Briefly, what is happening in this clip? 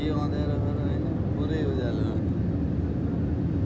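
Steady, loud noise of a jet airliner's engines and rushing air heard from inside the cabin.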